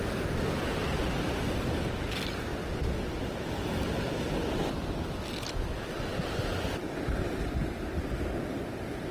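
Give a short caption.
Ocean surf washing below the cliffs with wind buffeting the microphone, a steady rushing noise.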